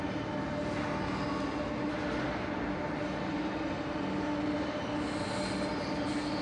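35-ton overhead travelling crane running while it travels with a suspended railway car: a steady electric drive hum with a constant whine.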